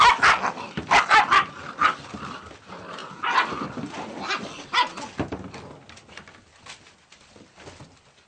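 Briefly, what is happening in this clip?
Gordon Setter puppies barking and yipping in rough play, in short irregular outbursts.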